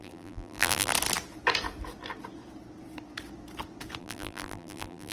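A deck of tarot cards shuffled by hand: a short flutter of cards about half a second in, then light, scattered clicks as the cards are slid and tapped together.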